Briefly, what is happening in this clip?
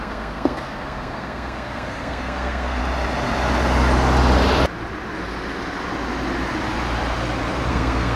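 Road traffic: a motor vehicle passing.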